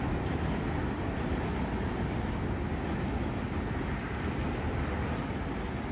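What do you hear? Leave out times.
Duronto Express passenger coaches rumbling steadily across a steel girder railway bridge, the noise slowly easing off as the train passes.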